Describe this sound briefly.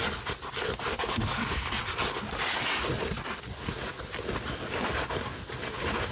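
Cotton cloth rubbing cream polish into the leather of a Dr. Martens oxford shoe: irregular scratchy rubbing strokes.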